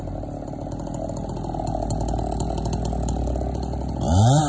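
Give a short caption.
Two-stroke chainsaw running at high revs, its throttle eased and opened several times.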